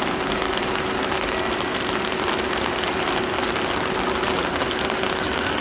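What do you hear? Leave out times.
Steady rain hiss, with a steady low hum for the first two-thirds.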